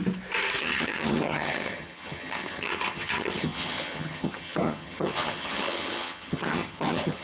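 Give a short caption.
A plastic sap bucket and its wire handle being carried and handled in a small room, with footsteps and a series of sharp clicks and knocks.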